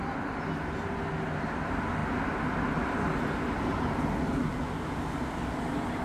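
Inside a rubber-tyred AZUR Montreal Metro train running through a tunnel: a steady rumble of tyres and running gear with a faint hum, as the train comes into a station near the end.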